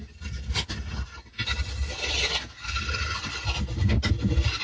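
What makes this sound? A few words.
wood rubbing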